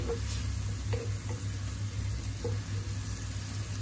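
Spinach and methi greens sizzling in a non-stick wok as a wooden spatula stirs them, cooking off the last of the spinach's water, with a few light knocks of the spatula against the pan in the first three seconds. A steady low hum runs underneath.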